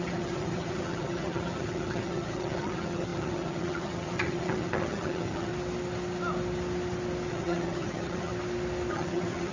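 Steady machinery drone with a constant hum, and a couple of faint clicks about four and a half seconds in.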